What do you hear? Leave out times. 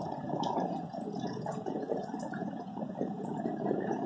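Rain falling in a steady, dense watery patter that does not let up.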